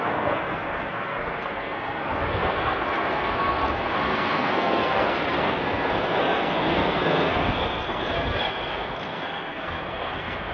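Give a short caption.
Boeing 747-400F jet engines on approach and landing: a steady jet roar with whine tones that slowly fall in pitch.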